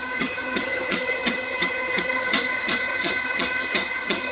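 Stepper motor spinning a 3D-printed LIDAR scanner head through a timing belt, running quietly: a faint steady whine with a light tick about three times a second.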